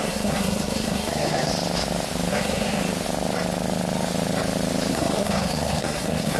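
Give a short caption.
Domestic cat purring softly and steadily close to the microphone.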